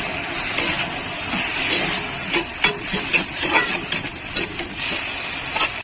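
Metal spatula stirring star fruit pieces in an aluminium kadai, with irregular clicks and scrapes of metal against the pan over a faint sizzle of the fruit cooking in hot oil.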